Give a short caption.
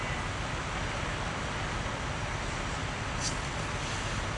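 Steady low rumble and hiss of a fire truck's engine running, with faint voices in the distance.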